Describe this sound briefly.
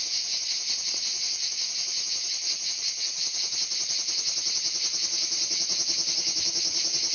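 Plebeian cicadas (Lyristes plebejus) singing: a continuous, high-pitched, rapidly pulsing drone that hardly changes in level.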